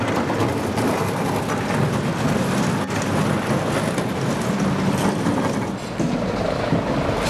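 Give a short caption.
Police armoured car with a front clearing blade, its engine running loudly as it shoves barricade debris along the street, with a few sharp knocks.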